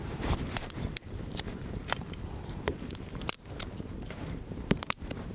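A small fire of dried dung cakes and twigs crackling as it catches, with irregular sharp snaps over a steady low background rumble.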